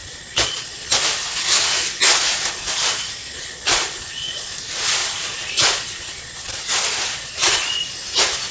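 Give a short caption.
Machete chopping and snapping through dry grass stems, heard as irregular sharp cracks with the rustle of dry brush between them.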